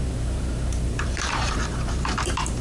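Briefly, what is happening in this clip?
Insulated wires being pulled and handled inside a plastic printer base.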